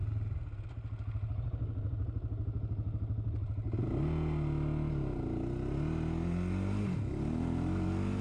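Single-cylinder engine of a Honda 400X sport quad. It runs low and steady for about four seconds, then revs up and swings up and down in several surges of throttle to the end.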